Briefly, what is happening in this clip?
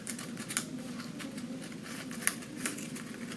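A lutino cockatiel chewing and tearing at a colored paper flower with its beak: faint, irregular crisp snips and crinkles of paper.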